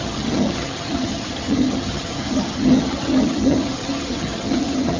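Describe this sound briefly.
Wooden spatula stirring a simmering mix of fried onions and liquid in a large aluminium pot.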